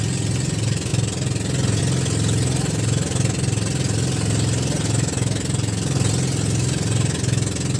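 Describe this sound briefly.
Motorized outrigger boat (bangka) engine running steadily at cruising speed, a rapid even low pulsing, over a hiss of wind and choppy water.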